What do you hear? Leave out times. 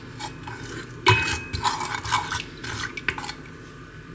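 Wooden spoon stirring sauce in an enameled cast-iron pot, scraping and knocking against the pot.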